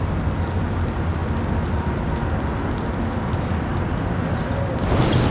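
A flock of small birds flushing all at once near the end: a sudden rush of wingbeats over a steady low background rumble.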